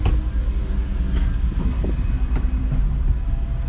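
Steady low rumble of a Chevrolet pickup's engine heard from inside the cab as the truck is put into reverse to back out, with a few faint clicks.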